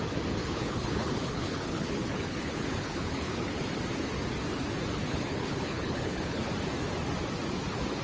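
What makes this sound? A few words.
rushing water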